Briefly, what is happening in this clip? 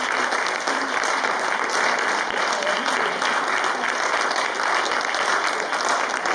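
Audience applause: many hands clapping steadily.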